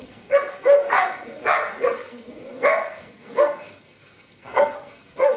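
Dog barking repeatedly, about ten short sharp barks at an uneven pace, as the dogs play-fight and chase each other.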